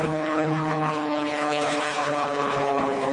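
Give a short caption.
Propeller-driven aerobatic planes flying overhead in formation, their engines and propellers making a loud, steady tone that slides slowly down in pitch.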